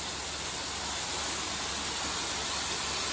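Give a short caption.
Wet concrete sliding down a ready-mix truck's metal chute and pouring into a post hole, a steady rushing hiss over the low hum of the truck's running engine.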